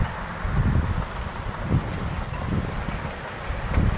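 Heavy rain falling steadily, with irregular low rumbles of wind on the microphone.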